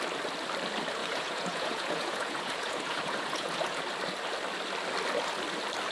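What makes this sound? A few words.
stream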